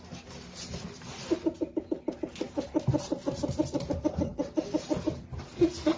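A cat chattering: a rapid run of short, pitched chirps, about eight a second, starting about one and a half seconds in. A louder run of the same chirps comes near the end.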